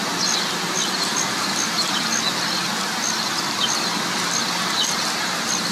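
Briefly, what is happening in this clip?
Canada goose feeding on grass close by, against a steady low background hum.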